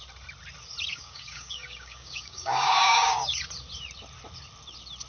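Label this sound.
budgerigar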